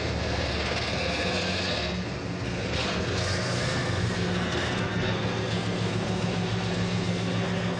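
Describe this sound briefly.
Cross-river ferry boat's engine running steadily, heard from on board over the rush of water and wind as the boat crosses the river.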